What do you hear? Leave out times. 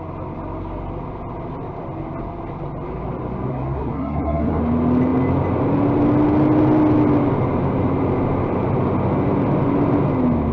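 Rubbish truck's diesel engine speeding up under load while the hydraulic bin lifter is worked from the joystick.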